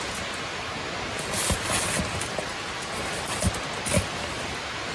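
Three short, sharp clicks about one and a half, three and a half and four seconds in, from camp cooking gear being handled, over a faint steady hiss.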